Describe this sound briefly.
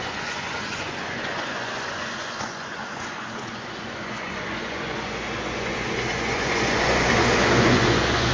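A motor vehicle passes close by.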